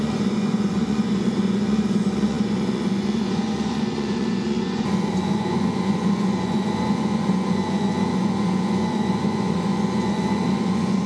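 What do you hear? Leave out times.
Ankarsrum stand mixer running steadily, its motor turning the stainless steel bowl as the roller and scraper knead bread dough: a steady, even motor hum.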